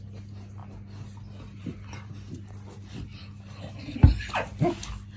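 A chow chow and a St Bernard fighting, with short dog vocal sounds: a few faint ones early on, then three louder ones in quick succession about four seconds in.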